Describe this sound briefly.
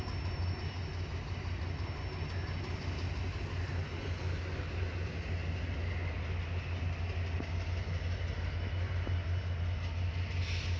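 Diesel-hauled passenger train running toward the listener through a rail yard.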